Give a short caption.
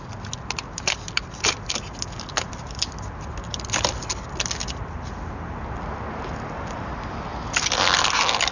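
Car tyre rolling over and crushing crunchy objects.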